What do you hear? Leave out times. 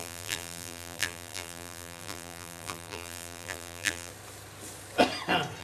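Steel ladle scraping and clinking against a metal kadai as thick grated-mango thokku is stirred while it fries in oil, over a steady sizzle. The clanks are irregular.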